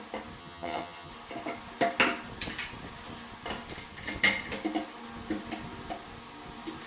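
Irregular clicks, knocks and metallic clinks from a cabinet door and its metal cup hinges being handled and fitted onto a kitchen base cabinet, the loudest knocks about two seconds in and about four and a half seconds in.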